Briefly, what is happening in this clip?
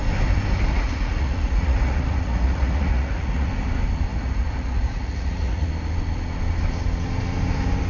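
Kawasaki ZX-10R sport bike's inline-four engine running while riding, its pitch rising and falling gently with the throttle, under a heavy low rush of wind on the helmet microphone.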